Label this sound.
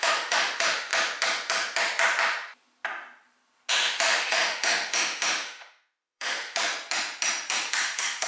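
hammer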